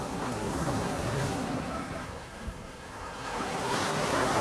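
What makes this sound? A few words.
ocean waves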